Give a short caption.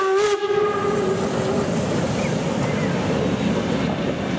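DR class 52.80 2-10-0 steam locomotive passing close by under steam, with a loud rushing of exhaust and running gear.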